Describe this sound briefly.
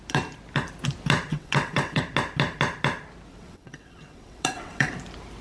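A spoon stirring thick yogurt, cucumber and dill in a glass bowl, with repeated clinks and scrapes against the glass.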